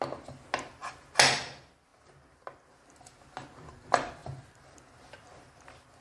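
A rolling pin knocking and rolling on a round metal rolling board while a disc of gram-flour dough is flipped and rolled out: a run of sharp clacks, the loudest about a second and a half and about four seconds in, then softer rubbing.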